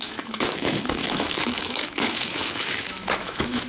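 Plastic shrink wrap crinkling and tearing as a sealed box of baseball cards is unwrapped, an irregular crackle with many sharp clicks.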